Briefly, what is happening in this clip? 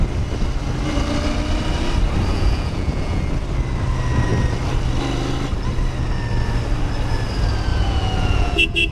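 Royal Enfield Interceptor 650's parallel-twin engine running through its stock exhaust while riding in traffic, its pitch rising and falling with the throttle. Short horn beeps sound several times.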